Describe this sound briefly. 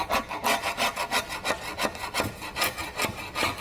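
Metal scraper scraping old gasket off the flange of a metal engine cover plate in quick repeated strokes.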